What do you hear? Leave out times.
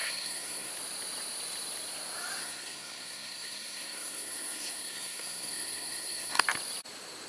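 A steady, high insect drone at two pitches.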